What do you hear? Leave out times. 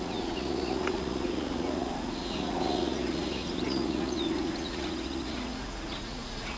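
Outdoor ambience.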